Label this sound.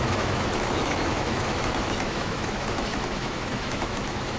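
train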